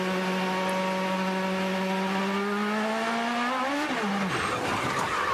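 Onboard sound of a 2008 IndyCar's Honda V8 engine. The note is steady at first, then climbs slowly in pitch. About three and a half seconds in it falls sharply away and gives way to a rough rushing noise.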